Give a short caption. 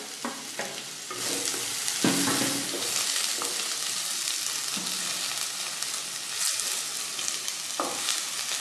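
Sliced vegetables stir-frying in hot oil in a nonstick kadai.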